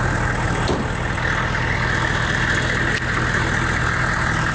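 Hummer H1's Duramax V8 turbo-diesel idling steadily.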